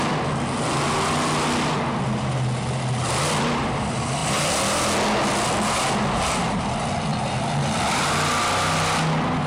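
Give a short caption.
Monster truck engine, a supercharged big-block V8, revving hard in repeated rises and falls as the truck drives across the arena floor and climbs over crushed cars.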